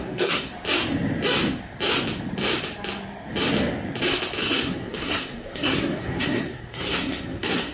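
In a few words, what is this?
metal detector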